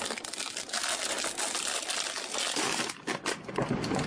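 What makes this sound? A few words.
cellophane wrap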